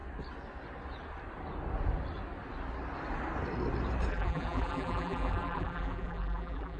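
A road vehicle passing on the street below: its noise swells over a few seconds to a peak about five to six seconds in, then fades, with a low rumble underneath.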